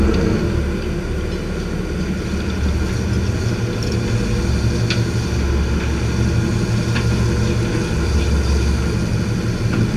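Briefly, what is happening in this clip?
Lobster boat's inboard engine running steadily with a low rumble.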